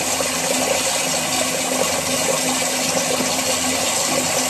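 Bathroom tap running: a steady, even rush of water, with a faint steady hum under it.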